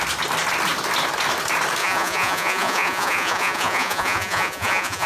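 Audience applauding, a dense patter of many hands clapping that starts at once and keeps up steadily.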